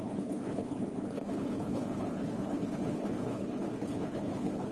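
Steady low mechanical hum of room background noise, unchanging throughout, with two faint high ticks just after the start.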